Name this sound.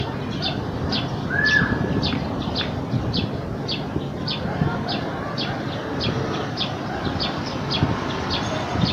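chirping animal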